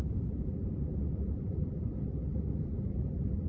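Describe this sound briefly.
Steady low rumble inside the cabin of an Airbus A320 in flight: the jet engines and the airflow over the fuselage, even and unbroken.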